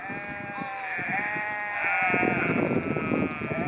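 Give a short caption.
Sheep bleating.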